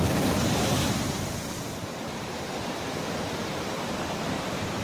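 Sea surf breaking against the boulders of a rock seawall: a wave's crash and wash is loudest in the first second or so, then eases into a steady rush of churning water.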